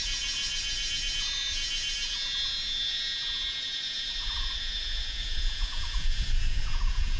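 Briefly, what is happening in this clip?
Mountainside ambience.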